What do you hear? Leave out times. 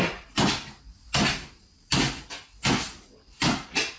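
A small dog hopping on its hind legs.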